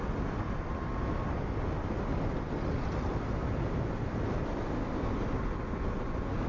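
KTM 390 Duke's single-cylinder engine running while riding, under steady wind buffeting on the microphone.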